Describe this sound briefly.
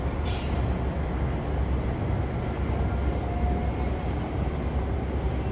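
Heavy vehicles running in steady traffic.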